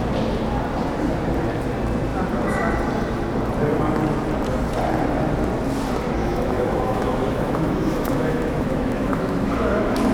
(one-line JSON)
{"title": "Benito Juárez, Centro, León, Gto., Mexico - Presidencia municipal. León, Guanajuato. México.", "date": "2022-07-25 13:56:00", "description": "City Hall. Leon, Guanajuato. Mexico.\nI made this recording on july 25th, 2022, at 1:56 p.m.\nI used a Tascam DR-05X with its built-in microphones and a Tascam WS-11 windshield.\nOriginal Recording:\nType: Stereo\nEsta grabación la hice el 25 de julio 2022 a las 13:56 horas.", "latitude": "21.12", "longitude": "-101.68", "altitude": "1807", "timezone": "America/Mexico_City"}